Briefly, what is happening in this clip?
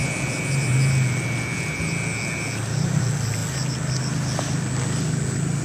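Night insects shrilling.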